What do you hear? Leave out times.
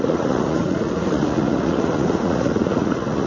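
Helicopter engine and rotor running steadily while the machine sits on the ground after landing.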